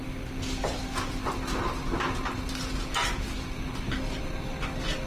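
Knocks and scrapes from stones and tools being handled during rubble-stone masonry, with one sharp knock about halfway through.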